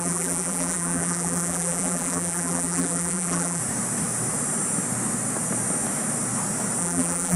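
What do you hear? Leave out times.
Steady, faint hiss of room tone, with no distinct sounds standing out.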